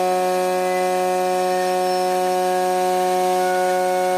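CNC aluminium profile machining center spindle milling the edge of an aluminium profile with an end mill: a steady whine of several held tones that does not change in pitch.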